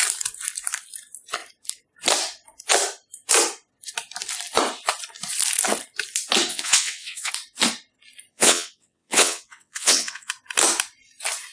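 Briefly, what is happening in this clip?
Thick glossy slime being kneaded, squeezed and poked by hand, giving off irregular sharp pops and crackles as air pockets in it burst.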